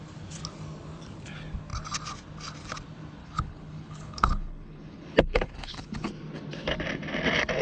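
Handling noise from a camera moved around under a car: irregular scraping and rubbing with several sharp knocks, the loudest about four and a half and five and a half seconds in, over a steady low hum.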